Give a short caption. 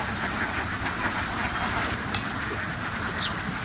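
A large flock of domestic ducks quacking together in a dense, steady chatter.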